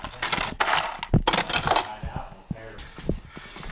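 Metal hand tools clinking and rattling in a metal toolbox as someone rummages through it, with a cluster of louder clanks about one and a half seconds in.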